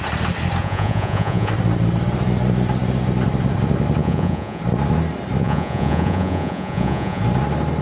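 A vehicle engine running steadily, its pitch dipping and rising again a few times past the middle.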